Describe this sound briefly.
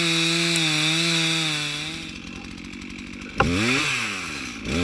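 Stihl two-stroke chainsaw running at high revs while cutting into a tree trunk, its pitch dipping and recovering again and again.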